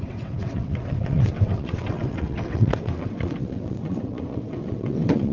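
Motorcycle engine idling steadily, with a sharp click a little after the middle.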